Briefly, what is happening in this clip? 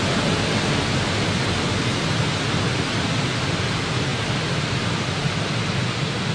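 Shay geared steam locomotive working hard upgrade and pulling away. Its exhaust is a steady noise with no separate beats, fading steadily as the train recedes.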